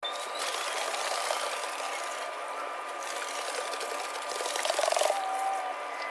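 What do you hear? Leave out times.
Pool water splashing and sloshing as a swimmer moves and turns at the wall.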